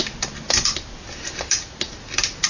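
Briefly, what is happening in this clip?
Irregular sharp metallic clicks as a steel offset diamond pick works the pin stacks of an Arrow six-pin rim cylinder under light tension: single-pin picking, feeling for binding pins.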